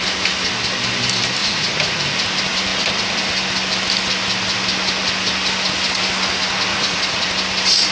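Steady electrical hiss and low hum with rapid, evenly spaced faint ticking, from a sewer inspection camera system while the camera head sits still in the pipe. A brief louder hiss comes near the end.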